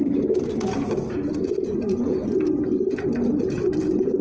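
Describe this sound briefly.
Domestic pigeons cooing in a loft.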